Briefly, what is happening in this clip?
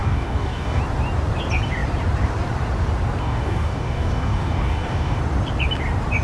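Steady low outdoor rumble with small birds chirping briefly a few times, in short high clusters.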